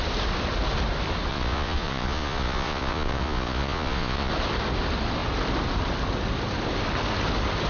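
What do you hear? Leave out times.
Steady wind buffeting the microphone over crashing surf and choppy water, with a powerboat running at speed and its hull throwing spray.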